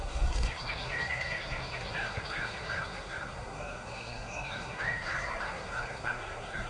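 Turkey yelping: long runs of short repeated notes, about four a second, with a second, lower-pitched run overlapping. A couple of low bumps come near the start.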